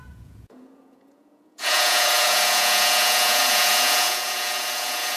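End mill on a milling machine cutting a small flat into a metal casting: a steady hissing cutting noise with a steady whine in it. It starts suddenly about one and a half seconds in and eases slightly a little past halfway.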